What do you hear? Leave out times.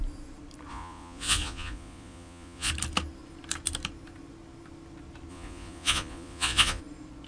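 Computer keyboard typing.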